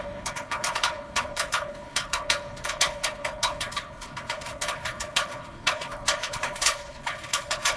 rain gutter, tyrševa - rain drop, one after another, quickly